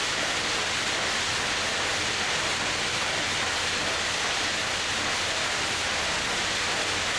Ln., Zhongxing N. St., Sanchong Dist., New Taipei City - Sound from Factory
Sound from Factory
Zoom H4n +Rode NT4